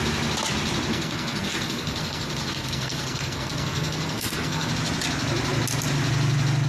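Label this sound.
vehicle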